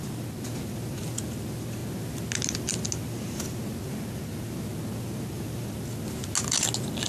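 Lego bricks being handled and pressed together: two clusters of short plastic clicks, about two and a half seconds in and again near the end, over a low steady hum.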